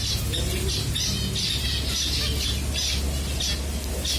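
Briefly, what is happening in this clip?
A flock of zebra finches calling constantly while feeding.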